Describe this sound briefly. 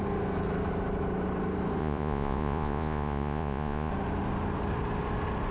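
Go-kart engine running hard on a lap, heard from the driver's helmet. Its pitch drops and climbs again several times as the kart slows for the bends and accelerates out of them, over steady wind and road noise.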